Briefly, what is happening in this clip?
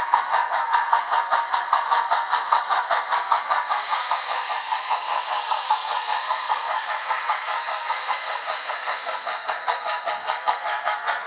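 Sound decoder of a Blackstone HOn3 C-19 model steam locomotive playing even, rapid exhaust chuffs through its small onboard speaker as the train runs.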